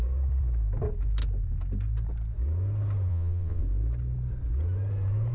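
Turbocharged TB42 straight-six engine of a GQ Nissan Patrol comp truck, heard from inside the cab, revving up and down as it is driven over rough ground: the revs swell and drop around the middle, then climb steadily near the end. A few sharp knocks and clunks come between about a half and two seconds in.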